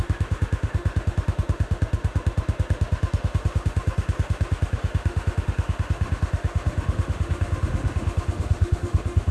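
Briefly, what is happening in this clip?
2017 Royal Enfield Bullet 500's fuel-injected single-cylinder engine idling steadily, each firing pulse heard as an even, regular beat.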